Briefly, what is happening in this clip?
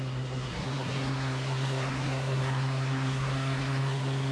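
Motorboat engine running at a steady pitch, with water rushing along the hull and wind on the microphone.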